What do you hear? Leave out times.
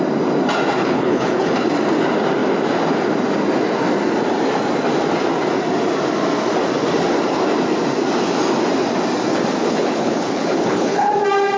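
R68A subway train running through the station without stopping, with a steady rumble that builds as it nears and passes.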